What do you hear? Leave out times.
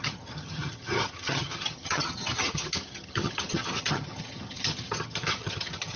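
Parts of a disassembled Sony DVP-NS530 DVD player clicking and rattling as they are handled and set down on a workbench: the circuit boards, the plastic disc loader and the front panel. The clatter is dense for most of the first two-thirds, pauses, gives a few sharp clicks.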